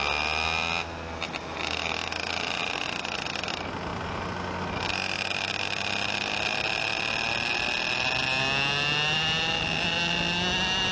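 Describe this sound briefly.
Vehicle engine running under way.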